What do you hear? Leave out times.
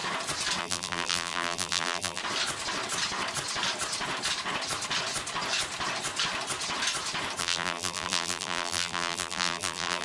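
Old Ruston Hornsby-type stationary diesel engine running steadily, with a fast, even mechanical clatter.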